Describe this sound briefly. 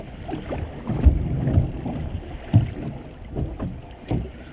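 Water slapping and sloshing against a small boat's hull in irregular low thumps, with scattered sharp clicks and knocks.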